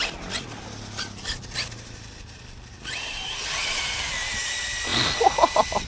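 Electric RC car running: about three seconds in, a high motor whine with hiss starts, falling in pitch and then holding steady for about three seconds. A quick run of rattling pulses comes about five seconds in.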